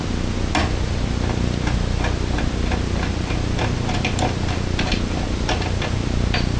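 Hand ratchet clicking in short, irregular runs as a small 5/16 bolt on the oil fill tube bracket is run in, with one sharper click about half a second in.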